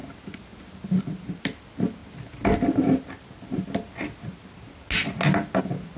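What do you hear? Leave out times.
Plastic K'nex rods and connectors being handled and snapped together on a wooden tabletop: irregular small clicks and rattles, with a few louder sharp snaps spread throughout.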